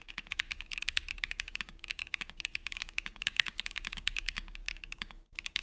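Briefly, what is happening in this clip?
Steady fast typing on a 60% aluminium mechanical keyboard (Bakeneko60 with EVA foam) fitted with stock, unlubed Kinetic Labs Husky long-pole linear switches: a continuous stream of keystroke clacks.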